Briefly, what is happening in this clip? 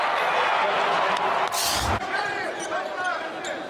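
Courtside sound from a coach's wireless mic: his shouts and claps over an arena crowd cheering, with a basketball bouncing on the hardwood.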